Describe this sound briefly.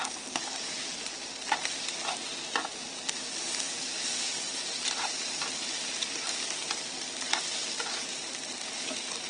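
Tomatoes and egg sizzling in a frying pan while chopsticks stir them, clicking and scraping against the pan.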